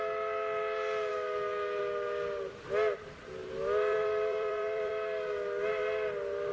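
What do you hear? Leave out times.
Steam locomotive whistle blowing several notes at once.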